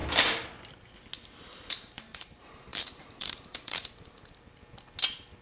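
Ratchet wrench clicking in short, irregular bursts on a valve-adjuster lock nut of a 1985 Honda XR600 engine, with a loud knock right at the start. The valve clearance closed up when the lock nut was torqued, so the adjustment is being reset.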